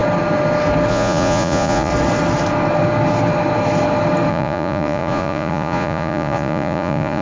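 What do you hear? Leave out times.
Ward 3A capstan lathe running with a steady whine while its turret-held twist drill cuts into a bush under a stream of cutting coolant.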